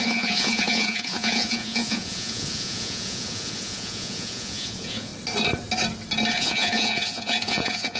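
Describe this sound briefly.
Sliced onions sizzling in hot ghee in a large metal degh.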